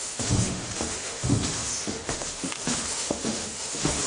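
Footsteps on a staircase, irregular steps about once or twice a second.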